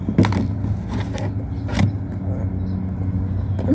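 Biting into and chewing a chocolate-topped yeast donut, with two sharp clicks about half a second and two seconds in. A steady low hum runs underneath.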